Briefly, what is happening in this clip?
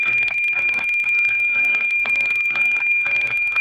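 NOAA-19 weather satellite APT image signal on 137.1 MHz, FM-demodulated by a software-defined radio.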